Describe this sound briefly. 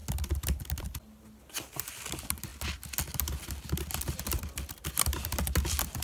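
Fast typing on a computer keyboard: a rapid, uneven run of key clicks.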